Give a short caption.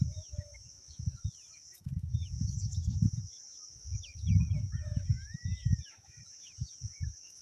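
Low rumbles of wind on the microphone come and go under a steady high hiss.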